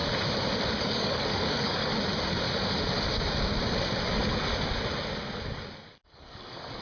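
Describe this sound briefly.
Mountain stream water pouring over granite boulders into a pool in a small cascade, a steady rush of falling water.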